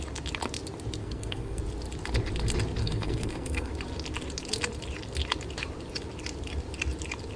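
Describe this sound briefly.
A kitten chewing and biting raw fish steaks, with many irregular wet smacks and crunchy clicks as it bites through the flesh.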